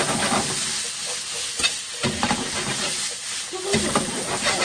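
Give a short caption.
Mushrooms and onions sizzling in oil in a nonstick frying pan, with a steady hiss.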